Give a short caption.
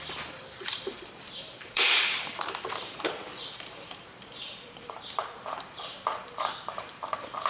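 Ratchet and socket working the intake manifold nuts, with scattered metallic clicks and clinks of the tool on the fittings.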